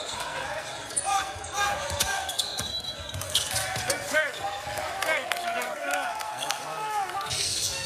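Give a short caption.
Basketball game sound in a large gym: a ball dribbled on a hardwood court among players' and spectators' voices, with sharp strikes throughout. The sound changes abruptly several times as the footage cuts between games.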